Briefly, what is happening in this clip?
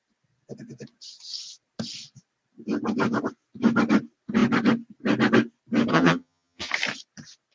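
Scratchy strokes of a pen writing by hand.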